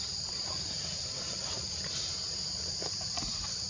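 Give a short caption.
Steady chorus of forest insects, a high-pitched drone holding two even tones without a break, over a low steady rumble.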